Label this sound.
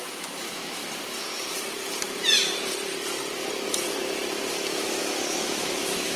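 engine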